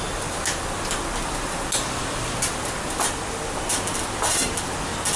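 Light, irregularly spaced clicks, about a dozen over several seconds, from typing on an iPhone's on-screen keyboard; the loudest comes about halfway through.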